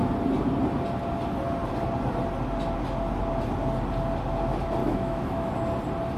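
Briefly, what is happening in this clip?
Fukuoka City Subway 2000-series electric train running between stations, heard from inside a passenger car.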